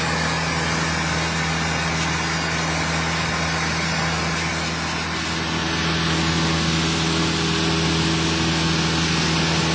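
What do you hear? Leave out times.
Cessna 172's single piston engine and propeller droning steadily in flight, heard inside the cabin with a constant rush of wind noise.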